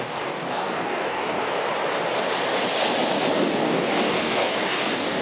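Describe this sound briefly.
Heavy shore-break waves crashing and washing up the beach, a continuous rushing roar that swells and eases several times as sets break.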